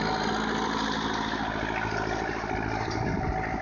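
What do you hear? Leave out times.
IMT 558 tractor's diesel engine running steadily under load, pulling a tillage implement through ploughed soil.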